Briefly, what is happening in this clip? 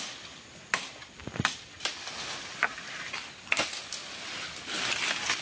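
Machete chopping into thin sapling poles.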